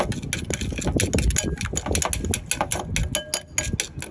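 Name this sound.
chopsticks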